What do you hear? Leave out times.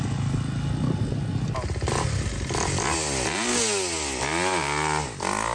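Dirt bike engines running steadily.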